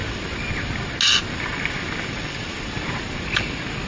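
Aluminium drink can being opened by its ring-pull: a short, loud hiss-like burst about a second in, then a sharp metallic click near the end.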